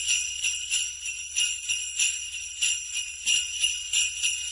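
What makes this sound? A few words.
sleigh bells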